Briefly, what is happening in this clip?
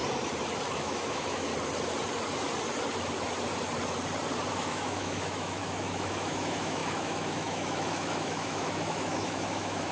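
A Willys drag car's engine running loud as hell at a steady idle.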